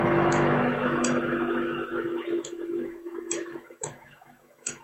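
Computer mouse clicking: about half a dozen sharp, separate clicks at irregular intervals. A low steady hum under them fades out over the first few seconds.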